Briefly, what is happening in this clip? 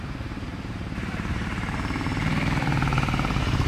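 A car driving slowly through floodwater close by, its engine running with tyres hissing through the water.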